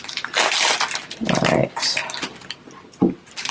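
Cellophane wrap crinkling and crackling in short bursts as a new deck of tarot cards is unwrapped and handled. A short low vocal sound comes about halfway through, and a single soft knock near the end as the deck is set down on the table.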